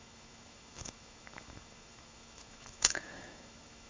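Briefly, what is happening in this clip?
Aluminium foil crinkling as a gloved hand moves pieces of pitha about in a foil-lined tray: three short crinkling rustles.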